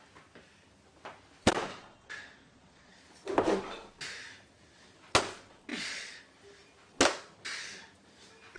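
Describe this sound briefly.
An axe chopping repeatedly into a wooden interior panel door.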